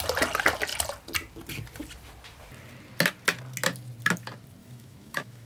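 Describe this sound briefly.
A run of quick clicks and crackling that thins to scattered clicks.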